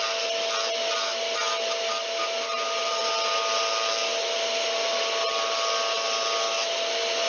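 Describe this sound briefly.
Wood lathe spinning an olivewood blank while a gouge cuts it, truing it up round: a steady hiss of the cut over a steady whine.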